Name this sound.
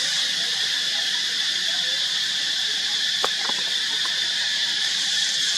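insects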